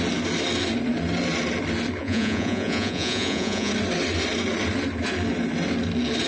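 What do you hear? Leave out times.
Delta-style 3D printer running mid-print, its stepper motors and fans giving a steady mechanical whirr with a low hum as the print head moves around the rim.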